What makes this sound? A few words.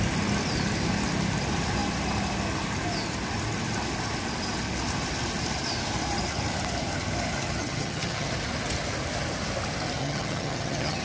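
water outfall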